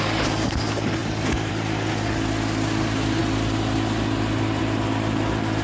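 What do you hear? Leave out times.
Battery-powered flex-track toy train running on plastic flexible track, its small electric motor giving a steady hum and whir.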